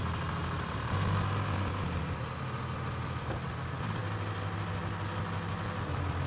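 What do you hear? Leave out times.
Dynahoe 160 backhoe's engine running steadily as the hydraulics work the boom and bucket.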